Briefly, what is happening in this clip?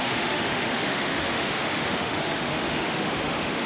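Kadiyanlena Falls crashing steadily over its rock ledges, with white water rushing through the rocky cascades below.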